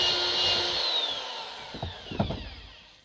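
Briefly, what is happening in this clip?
Electric drill boring a hole right through a fresh aspen stick.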